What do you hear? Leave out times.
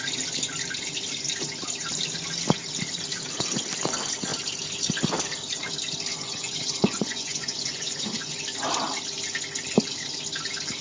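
Aquarium filter running: water trickling and dripping steadily over a faint low hum, with a few light clicks.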